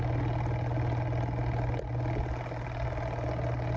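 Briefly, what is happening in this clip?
Repurposed air-conditioner AC motor driving a homemade rotary subwoofer's fan rotor at speed: a steady low electrical hum under a rush of air from the spinning blades. The rotor runs off-center, so the whole rig shakes.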